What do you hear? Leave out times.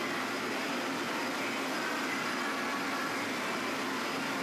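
Steady, dense pachinko-parlour din, the sounds of many machines blended into one continuous wash around a Smart Pachinko Sword Art Online machine that is paying out a bonus round.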